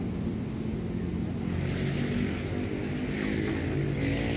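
Mobile crane's diesel engine running steadily. A higher hiss comes in about two seconds in.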